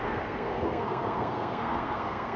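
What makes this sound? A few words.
diesel locomotive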